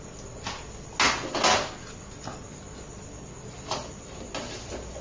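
A few short rustles and snaps of a stretchy elastic-edged plastic food cover being pulled over a small woven basket container, the two loudest close together about a second in.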